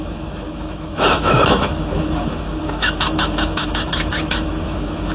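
A canary's beak pecking at a finger poked through the cage bars: a quick run of about ten light clicks, roughly six a second, about two and a half seconds in. Two short breathy puffs come before and after it, one about a second in and one near the end.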